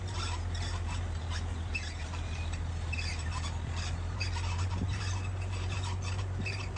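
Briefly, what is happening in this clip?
D60 crawler bulldozer's diesel engine running, with its steel tracks squealing and clanking as it moves.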